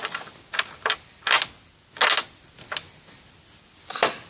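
A handful of light taps and clicks as plastic toys are moved and set down on a hard play surface, about six separate knocks with quiet between them, the sharpest a little after four seconds in.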